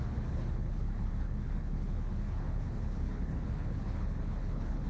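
Steady wind buffeting the microphone over an even low rumble from a container ship under way at sea.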